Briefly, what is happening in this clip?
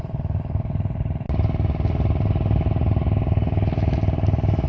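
An engine running steadily nearby, with a rapid even pulse and a constant hum.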